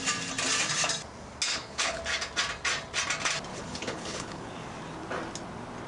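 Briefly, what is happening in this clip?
Stainless-steel parts of a propane patio heater being screwed and fitted back together: a screwdriver turning screws, with metal clicks, clinks and knocks as the housing and screen are handled, some with a short metallic ring.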